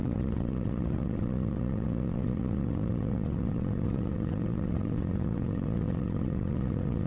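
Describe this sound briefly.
Triumph Scrambler 1200 XC's 1200 cc parallel-twin engine, heard from the rider's seat.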